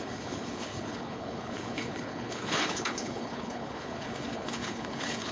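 Steady low background noise, with one brief, sharp handling noise about two and a half seconds in as meat and gear are worked at an open barbecue smoker.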